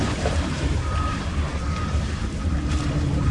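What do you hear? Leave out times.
Small inflatable boat's outboard motor running steadily over open water, with wind rumble on the microphone.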